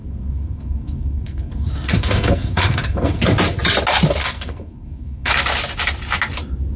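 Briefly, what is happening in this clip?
Dillon Square Deal B progressive reloading press being cycled.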